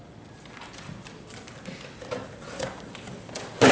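Cardboard box and paper being handled: scattered crackles and rustles, then one loud, sudden noise near the end as a box flap is pulled open.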